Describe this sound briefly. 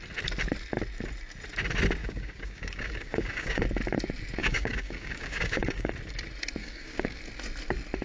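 Wind rumbling on the microphone under constant, irregular rattling and crackling from wheels rolling and scraping over pavement on a drift-trike run. No engine is heard.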